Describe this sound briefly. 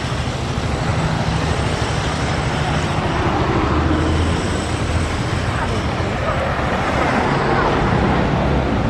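Road traffic on a city street: cars and motor scooters driving past, a continuous engine and tyre rumble that swells and fades as vehicles go by.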